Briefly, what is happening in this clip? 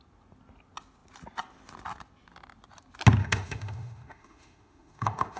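Cardboard packaging of an Apple TV 4K box being handled: scattered scrapes, rustles and small knocks.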